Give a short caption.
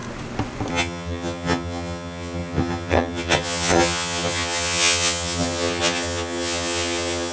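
Hands in thin plastic disposable gloves pressing and spreading sticky cooked rice over a sheet of gim and rolling kimbap on a plastic cutting board: a continuous soft patting and crinkling rustle with small ticks.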